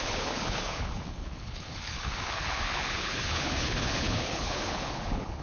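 Sea waves breaking and foaming up a pebble beach, two surges of hiss, the second longer, about one and a half seconds in. Wind buffets the microphone throughout with a low rumble.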